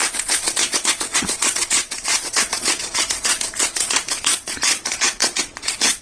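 Hand-twisted pepper grinder cracking Tellicherry black peppercorns, a rapid run of dry clicks and crunches, about six a second, as the top is turned back and forth.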